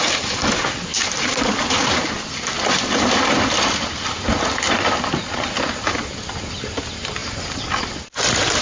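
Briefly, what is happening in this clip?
Palm leaves rustling and crinkling on and off as they are handled and laid over a bamboo roof frame.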